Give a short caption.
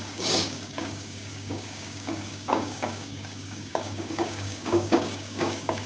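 Plastic ladle stirring a thick mustard masala gravy in a non-stick frying pan, with irregular scrapes and knocks against the pan.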